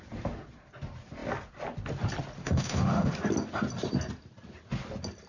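Dogs playing with a big ball: dog vocal sounds mixed with scuffling and irregular knocks, busiest about two and a half seconds in.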